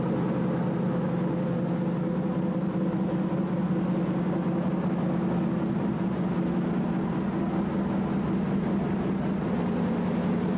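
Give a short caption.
Steady low drone of a ferry's engines heard on deck, a constant hum with a rushing noise over it.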